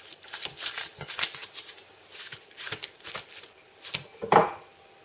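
Fingers pressing and spreading sticky sushi rice over a sheet of nori on a bamboo rolling mat: many small clicks and soft taps, with two louder handling noises about a second apart near the end.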